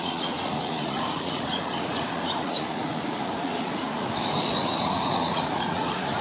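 Downy woodpecker chick begging for food from the nest hole: a long run of short, high, thin peeps, several a second. About the middle, while the adult female feeds it, the peeps are interrupted by roughly a second of fast, dense chatter, and then the peeping starts again.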